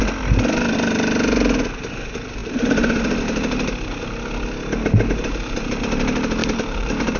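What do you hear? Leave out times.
Off-road dirt bike engine running and revving up and down as it rides a trail, broken by several sharp knocks.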